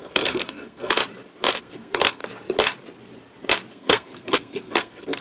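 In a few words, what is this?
rice chewing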